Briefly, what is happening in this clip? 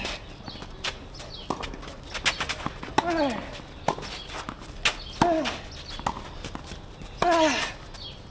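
Tennis rally on a clay court: sharp pops of the ball off the rackets and scuffing steps.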